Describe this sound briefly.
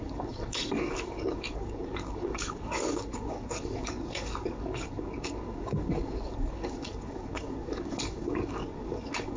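Close-up mouth sounds of a person chewing chicken biryani.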